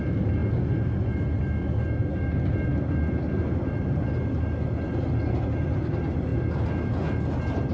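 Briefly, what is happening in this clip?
Empty freight wagons of a TasRail train rolling steadily past over a level crossing: a continuous rumble of wheels on rail with scattered clacks over the rail joints. A steady high warning tone from the crossing's bells sounds over it.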